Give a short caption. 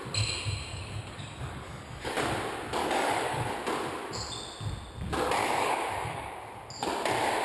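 Squash rally.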